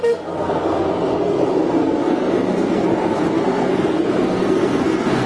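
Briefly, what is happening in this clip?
Motor vehicle running close by, a loud steady engine-and-road noise that grows louder.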